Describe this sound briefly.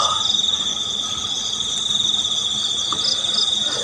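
Crickets trilling steadily at a high pitch, several overlapping in a continuous night chorus.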